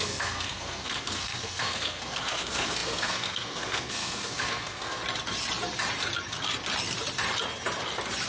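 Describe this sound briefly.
JGF-C-502 automatic tube filling machine running: a continuous, dense metallic clatter of rapid clicks and clinks from its mechanism.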